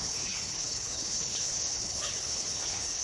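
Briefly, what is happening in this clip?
Forest ambience.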